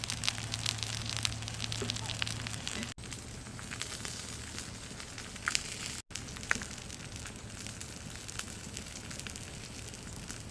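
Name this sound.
wood fire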